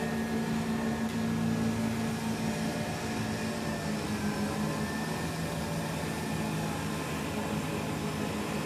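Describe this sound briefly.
Two-spindle CNC automatic wood lathe running, its cutters turning two wooden walking sticks at once: a steady hum and a thin high whine over a hiss of cutting.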